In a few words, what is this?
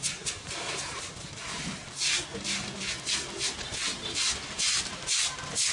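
scraping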